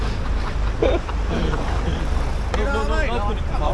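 Steady low rumble of a fishing boat's engine with wind on the microphone, under men's voices: a short shout about half a second in and talking near the end.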